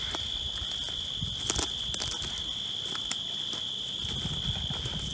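A steady, high insect trill, typical of crickets, over soft footsteps through leafy plants, with scattered light ticks.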